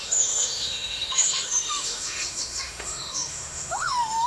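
Songbirds singing: a mix of high chirps and quick trills, with a lower, up-and-down whistled phrase repeating from near the end.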